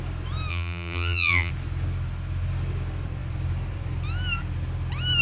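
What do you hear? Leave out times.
Young black kitten mewing repeatedly.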